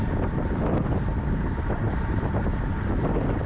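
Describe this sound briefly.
Steady rush of wind and rolling noise from a track bicycle ridden at racing speed, with a thin steady hum throughout.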